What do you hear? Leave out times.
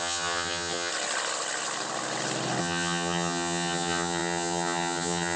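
Robinson R44 Raven II helicopter running, its six-cylinder Lycoming piston engine and rotor giving steady humming tones over blade noise.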